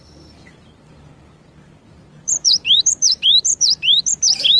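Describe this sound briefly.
Cinereous tit singing: about six short runs of rapid, sharp, high whistled notes, each note falling in pitch, with pauses between the runs.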